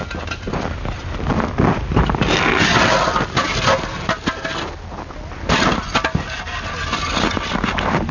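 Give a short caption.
Footsteps crunching over icy, crusted snow and broken snow chunks, a steady crisp crackle and breaking with each step, easing off briefly a few times.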